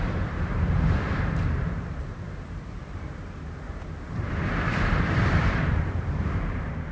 Strong Winds inside house 02
Another clip of strong winds outside while staying indoors. Recorded with my iPhone 11.
desert, interior, blow, sound, gusts, outdoor, cold, wind, house, storm, chilly, blowing, inside, winter, weather, windy, blizzard, strong, whistle, howling, rattle